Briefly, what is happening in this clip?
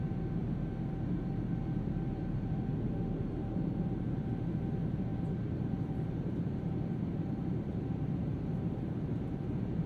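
Steady cabin roar of a Boeing 787-9 in its climb, the noise of its Rolls-Royce Trent 1000 engines and the airflow heard from inside the cabin.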